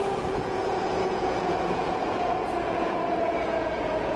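BART train pulling in beside the platform: a loud, steady rumble of wheels on rail with a motor whine that slowly falls in pitch as the train slows.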